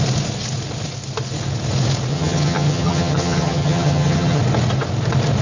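Minced garlic and ginger sizzling faintly in oil in a nonstick frying pan, stirred with a wooden spatula that scrapes and taps across the pan, over a low steady hum.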